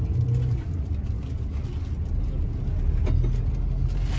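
Bus engine running, a steady low rumble heard from inside the passenger cabin.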